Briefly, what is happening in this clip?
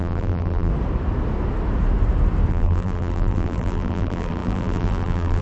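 Steady low rumble of outdoor street ambience, with no single event standing out.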